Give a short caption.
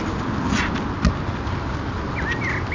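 A soccer ball being kicked and juggled.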